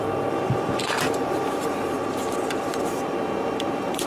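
A short cluster of small plastic clicks about a second in, with one faint click near the end, as plastic model kit parts are handled and fitted, over quiet room tone.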